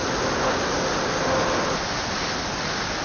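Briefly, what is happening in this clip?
Heavy wind rushing over an action camera's microphone on a Me 163 Komet radio-controlled model in flight.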